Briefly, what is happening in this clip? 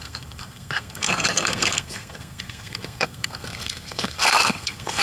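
A metal muffin tin scraping and rattling on dirt as a dog noses and paws at the tennis balls in its cups, in irregular bursts with scattered clicks.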